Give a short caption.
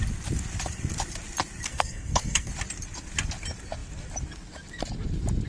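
Horse trotting in harness on sand, its hoofbeats mixed with sharp irregular clicks and rattles from the light four-wheeled carriage and harness it pulls.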